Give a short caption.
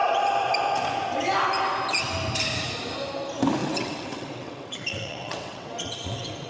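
Doubles badminton rally in a reverberant hall: the shuttlecock is struck sharply by rackets again and again, shoes squeak on the court floor, and players' voices call out at times.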